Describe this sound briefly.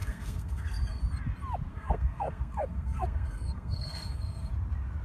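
Pomsky puppy whimpering.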